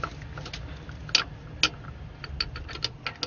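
Hand wrench clicking and clinking against a metal fitting in the engine bay: a few sharp metallic clicks, then a quicker run of light clicks, about six a second, in the second half.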